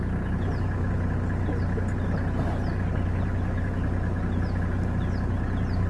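Vehicle engine idling steadily, with a short, high falling chirp repeating about twice a second over the hum.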